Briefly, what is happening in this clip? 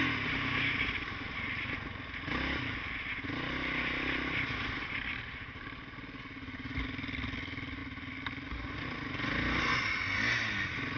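Sport quad's single-cylinder four-stroke engine running under load on a dirt trail, revving up and easing off again and again as the rider works the throttle.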